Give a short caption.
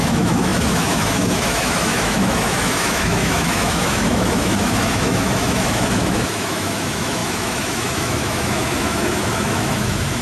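High-pressure washer lance spraying water against a truck's bodywork.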